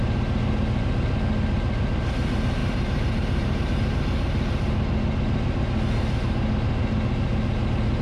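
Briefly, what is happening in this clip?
Diesel locomotive engines running steadily under load while hauling a heavy coal train, heard close up from a camera mounted on a locomotive's body.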